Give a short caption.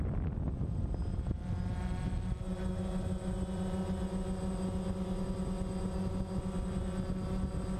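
DJI Phantom quadcopter's propellers buzzing in flight, a stack of steady tones that shift in pitch as the motors change speed.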